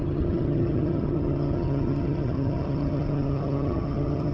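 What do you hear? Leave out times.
Acura TL SH-AWD's 3.7-litre V6 with a J-pipe, accelerating hard at wide open throttle.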